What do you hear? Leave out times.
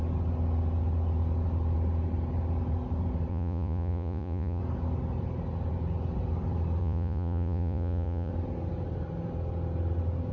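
A Piper light aircraft's single piston engine and propeller at takeoff power, heard loud and steady from inside the cabin during the takeoff roll and climb-out. The engine note shifts slightly a few times.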